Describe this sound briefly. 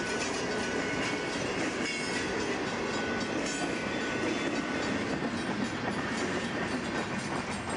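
Freight cars rolling past at close range, their steel wheels clicking rhythmically over rail joints with a continuous rumble and rattle.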